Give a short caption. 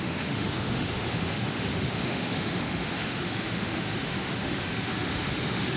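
Air bubble vegetable washing machine running: the water in its tank is churning and bubbling under the blower's air, a steady rushing noise.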